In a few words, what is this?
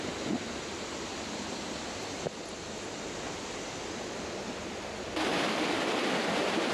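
waterfall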